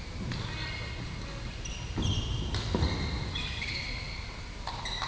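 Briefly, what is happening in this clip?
Badminton rallies on several courts.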